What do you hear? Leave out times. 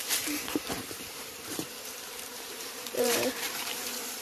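Honeybees buzzing steadily around an opened colony's comb, with a few sharp knocks from the comb being handled.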